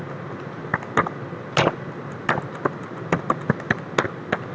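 Typing on a computer keyboard: about ten unevenly spaced keystrokes, starting about a second in.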